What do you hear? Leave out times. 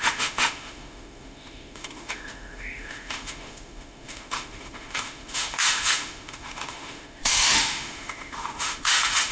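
Plastic toy sniper rifle being handled: scattered light clicks and rattles of its magazine and fittings.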